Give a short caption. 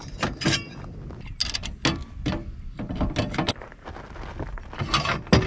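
Old Lippert fifth-wheel landing gear jack being taken off by hand: irregular metal clanks, rattles and scraping as its foot comes off and the leg is worked up out of its mount.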